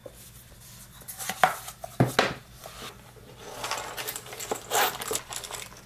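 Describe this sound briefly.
Study things handled on a desk: a few sharp knocks as a tablet in a folding cover is set up.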